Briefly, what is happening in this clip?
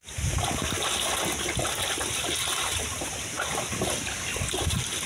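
Water splashing and trickling, with irregular small knocks.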